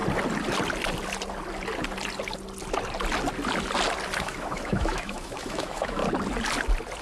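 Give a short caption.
Canoe paddles dipping and splashing in the water at irregular strokes as the canoe is paddled along.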